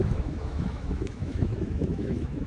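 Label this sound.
wind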